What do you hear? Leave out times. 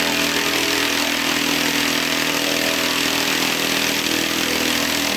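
Large homemade brushless (BLDC) motor running under throttle on a thrust test, turning a propeller: a loud multi-tone whine over rushing air.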